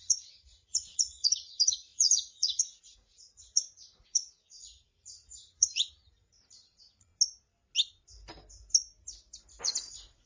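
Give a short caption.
Saffron finches (canário-da-terra), a female calling and a male singing.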